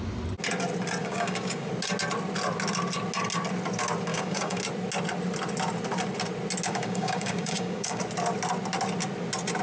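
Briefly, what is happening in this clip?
Wooden drumsticks being fitted between a snare drum's head and its slackened snare wires: irregular light clicks of wood on the drum and metallic rattles of the snare wires as they are handled, over a faint steady hum.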